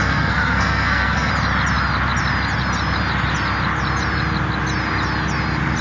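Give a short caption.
A motor vehicle engine runs throughout.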